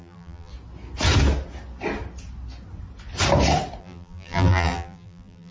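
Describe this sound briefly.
A dog and a cat scuffling in a play-fight.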